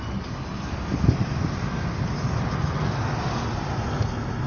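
Road noise of a moving car heard from inside the cabin: a steady low rumble of tyres and engine, with a brief thump about a second in.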